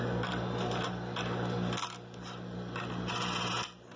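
Pennies clicking and clinking against each other and the wooden tabletop as they are slid apart and flipped over by hand: a string of light irregular clicks, thickening into a short clatter near the end. A low steady hum underneath stops about halfway through.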